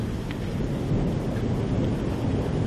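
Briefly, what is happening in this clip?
Thunder rolling on without a break.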